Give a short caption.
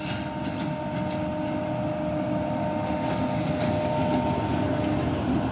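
A diesel locomotive hauling a passenger express approaches along the platform with a steady engine drone, growing steadily louder as it comes closer.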